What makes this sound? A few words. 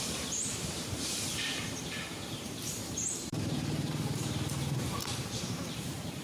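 outdoor ambience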